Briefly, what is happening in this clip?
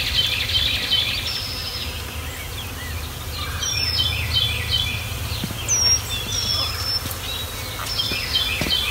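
Wild birds chirping and singing: short repeated chirps, a few arched notes and several clear whistled notes, over a steady low rumble.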